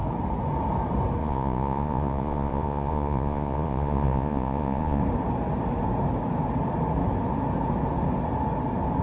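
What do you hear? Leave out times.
Inside an SMRT MOVIA R151 metro carriage running between stations: steady rumble of the train on the rails.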